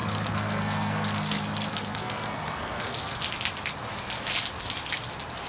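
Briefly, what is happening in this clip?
Water from a brush-head extension pole spraying and splashing onto a vinyl awning, pattering and dripping down, with an uneven crackle of drops.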